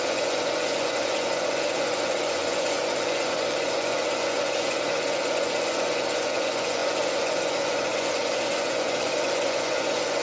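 16 mm film projector running, giving a steady, unchanging mechanical hum.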